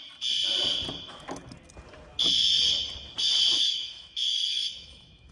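System Sensor L-series fire alarm horns sounding the temporal-three evacuation pattern. Short, high-pitched blasts come about a second apart in threes, each set followed by a longer pause before the next.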